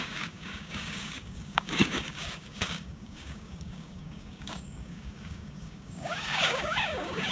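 Camping gear being handled inside a small dome tent: a few light knocks, then about two seconds of squeaky rustling of nylon fabric near the end.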